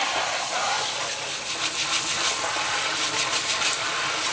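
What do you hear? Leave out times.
Kitchen sink sprayer running, its spray of water splashing onto a dishwasher's metal mesh filter plate and cylindrical filter as the food gunk is rinsed off them.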